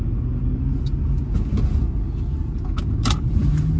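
Car running, heard from inside the cabin as a steady low rumble, with a few light clicks and a sharper click about three seconds in.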